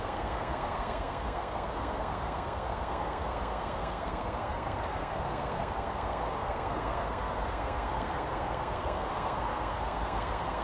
陽沙路, Jinsha Township - Forest and Wind
Forest and Wind, Chicken sounds
Zoom H2n MS+XY